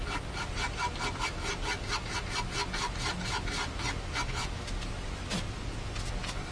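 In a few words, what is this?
file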